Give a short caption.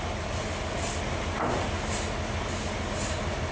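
Band sawmill machinery running steadily with a low, fast-pulsing hum, while the blade is not cutting.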